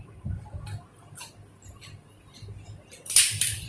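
Papad (papadam) being broken by hand: a few faint clicks of fingers on the plate, then about three seconds in a short, loud crisp crackle as the papad snaps.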